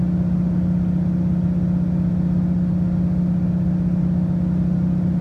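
Floatplane engine and propeller in level cruise, heard from inside the cabin: a steady drone at one unchanging pitch over a low rumble.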